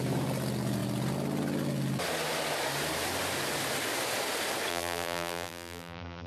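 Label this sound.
jeep engine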